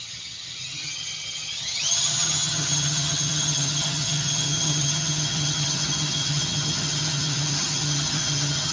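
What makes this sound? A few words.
drill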